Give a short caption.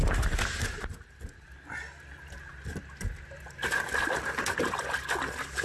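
Water splashing and sloshing in several bursts as a man wades chest-deep beside a boat and handles fish in a water-filled, tarp-lined hold, over a steady low hum.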